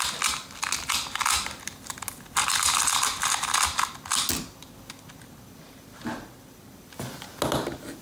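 A 2x2 speed cube being turned fast in the hands: a rapid run of plastic clicks and rattles for about five seconds, ending in a sharp tap. Then a couple of soft knocks follow near the end.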